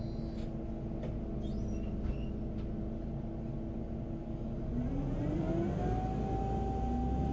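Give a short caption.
Mercedes-Benz Conecto articulated city bus pulling away, heard from inside.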